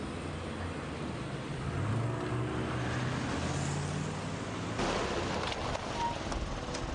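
Car engine running as the car pulls in to the kerb, its low note rising for a couple of seconds before a noisy surge about four and a half seconds in, with street traffic around it. A few sharp clicks come near the end.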